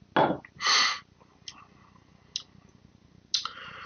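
Mouth sounds of someone tasting a sip of double IPA: a sharp smack and a breathy exhale in the first second, then a few faint clicks of the lips and tongue.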